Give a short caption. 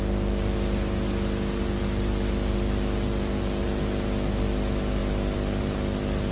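Steady electrical hum with hiss: the noise floor of a silent film's transfer, with no sound from the pictured scenes.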